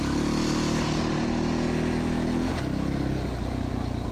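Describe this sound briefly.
Yamaha YFZ450 sport ATV's single-cylinder four-stroke engine running hard under way, its pitch dipping and climbing several times as the throttle is worked and gears change.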